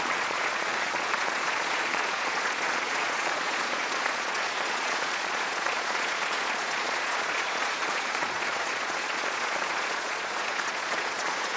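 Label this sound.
applause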